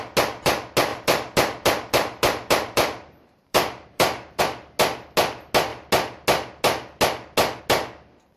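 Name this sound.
pistol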